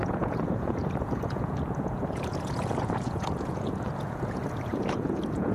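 Kayak paddles dipping and splashing in choppy water, with water slapping against the hull and steady wind noise on the microphone.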